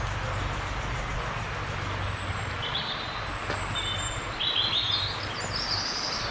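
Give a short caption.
Many songbirds singing at once in spring woodland: a dense mix of chirps, trills and short whistled phrases overlapping throughout, over a steady low rush.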